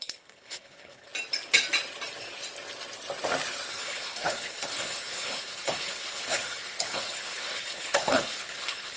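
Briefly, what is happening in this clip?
Creamy karahi curry sizzling in a frying pan while a wooden spoon stirs it, with the spoon scraping and knocking against the pan.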